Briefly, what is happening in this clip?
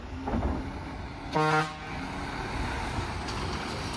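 Mitsubishi Fuso heavy carrier truck's diesel engine running as it pulls away and turns.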